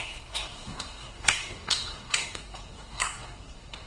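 Close-miked chewing of a mouthful of poultry meat: short wet mouth smacks and clicks, about two a second.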